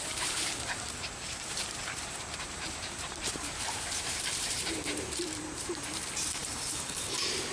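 Wirehaired pointing griffon puppies making a few faint, short low-pitched vocal sounds about halfway through and again near the end, with light rustling of dry leaves and twigs.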